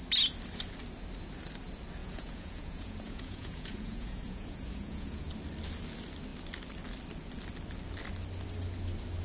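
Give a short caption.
Crickets or other night insects trilling steadily at a high pitch, with faint low rumbling and rustling from handling around the grass nest and a few sharp clicks.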